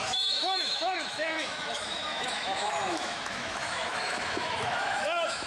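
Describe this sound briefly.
Basketball game in a large echoing gym: a ball being dribbled on the court, with short high squeaks and unbroken chatter from players and spectators.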